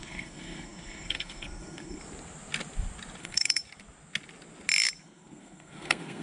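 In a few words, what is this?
paddle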